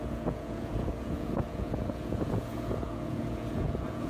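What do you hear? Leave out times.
Speedboat engines running with a steady drone, mixed with wind buffeting the microphone.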